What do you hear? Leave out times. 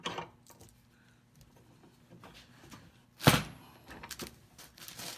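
Old iron C-clamps being handled and adjusted on a freshly glued-up wooden block: irregular metallic clinks, clicks and knocks.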